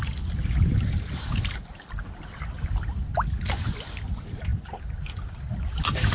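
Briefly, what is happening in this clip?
Water lapping and splashing against a small boat's hull, with wind rumbling on the microphone and scattered sharp clicks and knocks.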